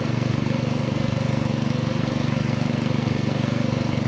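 A small engine running steadily at constant speed, with a fast, even throb.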